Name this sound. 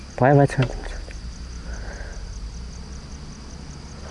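motorcycle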